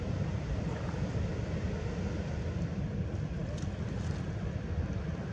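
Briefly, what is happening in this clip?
Steady wind buffeting the microphone, a fluttering low rumble with an even hiss above it.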